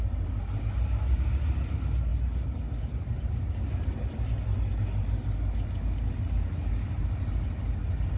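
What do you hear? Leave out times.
Diesel-electric freight locomotives approaching and passing at slow speed: a loud, low engine drone that grows louder as the units draw near.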